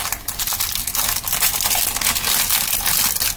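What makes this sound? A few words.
plastic wrap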